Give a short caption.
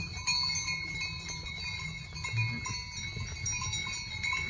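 Cowbells of several pitches clanking and ringing without pause as a herd of cows walks by.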